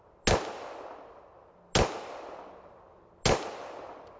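Three slow, aimed shots from a CZ P09 Duty 9mm pistol, about a second and a half apart, each sharp crack trailing off in a fading echo.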